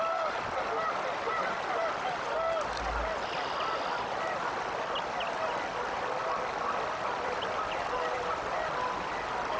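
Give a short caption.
Geese honking repeatedly.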